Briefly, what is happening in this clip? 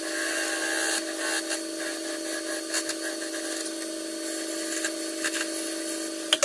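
Wood lathe running with a steady motor hum while a chisel cuts the spinning wood, a rasping hiss of shaving over the hum.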